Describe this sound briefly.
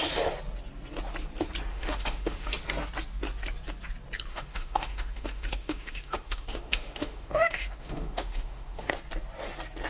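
Close-miked wet chewing and biting of raw soy-marinated shrimp, a quick run of small mouth clicks and smacks.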